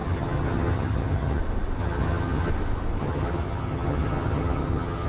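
KTM 390 Adventure motorcycle riding at low speed: its single-cylinder engine running steadily under a low rumble, mixed with wind and road noise.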